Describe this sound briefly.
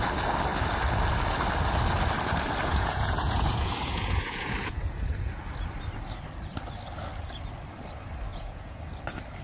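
Water pouring from irrigation pipes into a plastic-lined pond: a steady rushing splash.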